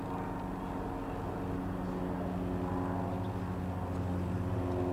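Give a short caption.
Piper PA-28-180 Cherokee's four-cylinder Lycoming O-360 piston engine and propeller droning as the light aircraft flies overhead.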